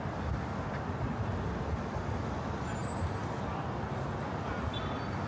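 Steady hum of city road traffic, an even rush of passing vehicles with no single one standing out.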